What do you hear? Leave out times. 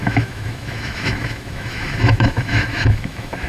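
Handling noise on a small action camera as it is moved about.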